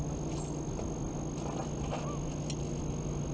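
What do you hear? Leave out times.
Boat's outboard motor running steadily at low speed, with a few light clicks and knocks scattered through.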